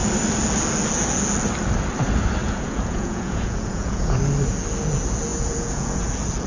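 Car driving on the road: a steady rumble with a high hiss of road and tyre noise.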